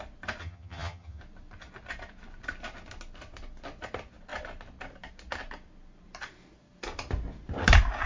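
A screwdriver turning a small screw into a portable radio's plastic back cover: a run of faint, irregular clicks and scrapes. Near the end come louder knocks as the radio is handled on the desk.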